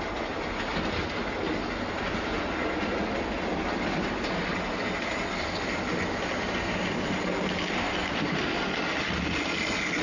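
Hornby OO gauge Duke of Gloucester model locomotive running light on the layout track: the whir of its motor and the rumble of its wheels on the rails, growing louder as it passes close about nine and a half seconds in.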